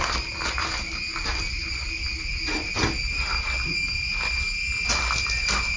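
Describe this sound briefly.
Scattered clicks and knocks of hands and tools working on a Lambretta scooter's bodywork.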